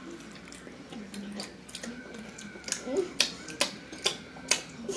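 Mouth sounds of someone eating fried chicken close to the microphone: a run of sharp wet smacks, about two a second, in the second half.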